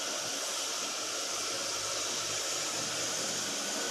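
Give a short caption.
Logging truck engines running hard on a steep dirt track, their pitch drifting up and down with the revs.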